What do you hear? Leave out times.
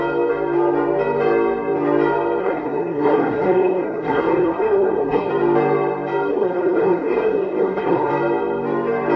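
Four hard cast-iron church bells (Weule, 1949, struck notes d', f', g' and b-flat') swinging together in a partial peal.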